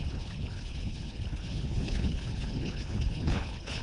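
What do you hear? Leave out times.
Wind buffeting the microphone over the uneven rumble and rattle of a mountain bike riding a muddy forest trail.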